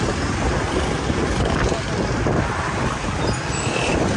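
Road vehicle noise while on the move: engines running amid passing traffic, with a steady low rumble.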